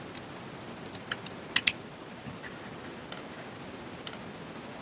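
A few scattered keystrokes on a computer keyboard, with the loudest two close together about two seconds in, over a faint steady hiss.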